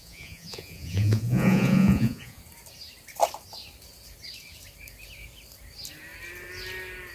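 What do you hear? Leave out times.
A cow mooing.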